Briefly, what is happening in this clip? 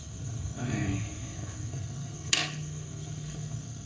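Metal pot lid and aluminium pan clinking as the lid comes off and vegetables are put in.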